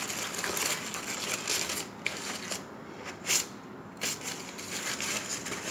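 A crumpled, softened sheet of A4 paper being folded and pressed flat by hand, crinkling and crackling in short rustles, with a quieter spell about two and a half seconds in.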